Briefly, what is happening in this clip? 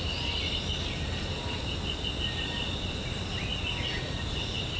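Insects chirring: a steady high-pitched drone and a lower, rapidly pulsing trill, with several short bird calls now and then.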